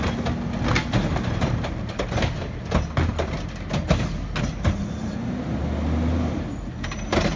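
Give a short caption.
Front-loading garbage truck with a Curotto-Can cart arm pulling up: the engine running and changing pitch as it comes closer, with air-brake hissing.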